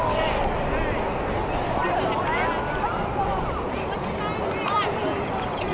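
Indistinct, distant voices of players and spectators calling across an open playing field, faint and scattered over a low steady background noise.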